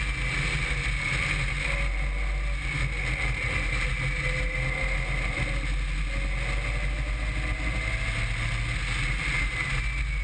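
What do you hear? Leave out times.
Caterham Seven's engine running hard on track, its pitch rising and falling again and again through acceleration, gear changes and braking. It is heard from inside the open cockpit, with a steady rush of wind over the car.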